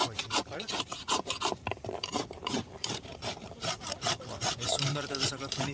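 Farrier's rasp filing a horse's hoof in quick, even strokes, about three a second, easing off near the end.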